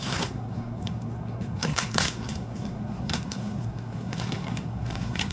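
Plastic courier mailer bag crinkling and rustling in irregular bursts as the release strip is peeled off its adhesive seal flap.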